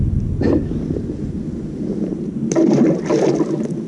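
A largemouth bass being let go back into the lake, with one splash lasting about a second, about three quarters of the way through.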